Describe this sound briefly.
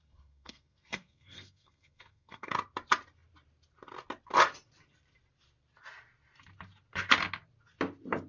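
Plastic wrapping on a wooden axe handle being pulled open and peeled away.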